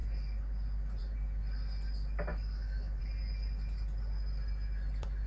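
Steady low electrical hum and background hiss with a faint high-pitched whine, broken by a single short click about two seconds in.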